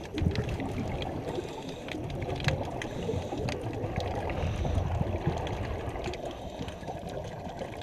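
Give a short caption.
Muffled underwater rushing and sloshing of water around a submerged action camera's waterproof housing.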